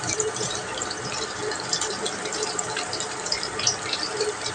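Hot oil sizzling and crackling around flour-battered chicken pieces deep-frying in a pan: a steady, dense crackle of small pops.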